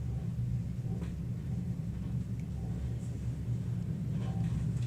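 Suburban passenger train running steadily, heard from inside the carriage as a low rumble. A few faint clicks from the wheels and track come through, about a second in and again near the end.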